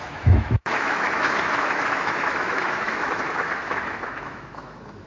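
Audience applauding, starting about half a second in and dying away about four and a half seconds in.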